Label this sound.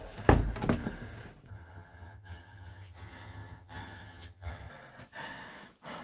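breathing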